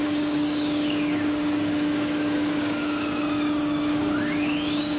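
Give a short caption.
CNC router spindle running steadily while its cutter mills profiles into an MDF panel: a strong, even hum over cutting noise.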